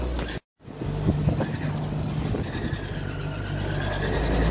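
Wind buffeting the microphone and waves rushing and splashing along the hull of a sailboat under sail in rough water. The sound drops out completely for a moment about half a second in.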